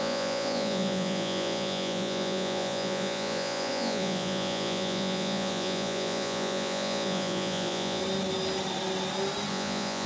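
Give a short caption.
Prolux X8 Elite backpack vacuum running steadily with its EBK360 power nozzle, vacuuming carpet.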